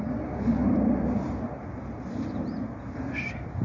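Jet aircraft passing overhead at a distance: a low rumble that swells about a second in and then eases.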